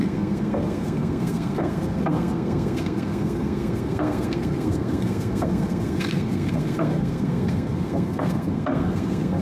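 Steel front door and latch of a Selco hydraulic vertical baler clanking as it is unlatched and swung open: a scattered series of sharp metallic clanks over a steady low hum.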